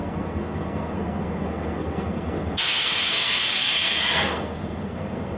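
CP Rail diesel locomotives rumbling as they move past. About two and a half seconds in, a loud hiss of venting air starts suddenly, holds for about a second and a half, then fades away.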